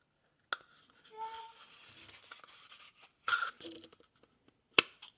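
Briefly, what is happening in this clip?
Soft handling sounds of hand-stitching a leather card holder, with the waxed thread rubbing as it is drawn through the leather.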